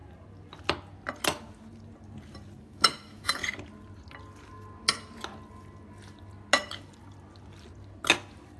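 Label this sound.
spoon and bowl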